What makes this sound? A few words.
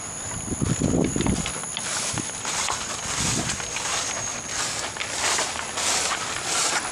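insects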